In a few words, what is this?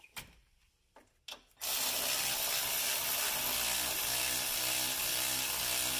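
drill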